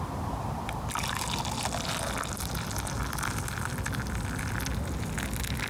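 Cowboy coffee poured from a metal cooking pot into a plastic camping cup, splashing and trickling as the cup fills, starting about a second in.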